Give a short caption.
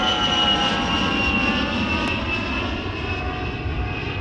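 Jet airliner passing overhead.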